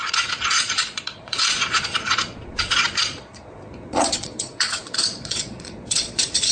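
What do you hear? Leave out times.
Metal parts of a Camping Gaz Globe Trotter gas stove clicking and scraping as the burner head is screwed onto the stove body: irregular runs of small rattling clicks that stop and start.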